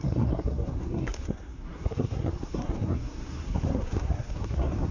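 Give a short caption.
Wind buffeting the microphone as a mountain bike descends a dirt singletrack at speed, with tyres rolling over dirt and the bike rattling and clattering irregularly over bumps.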